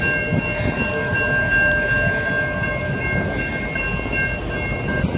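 Railroad grade-crossing bell ringing steadily, the warning that the gates are down and a train is due, over a low rumble from the approaching freight train.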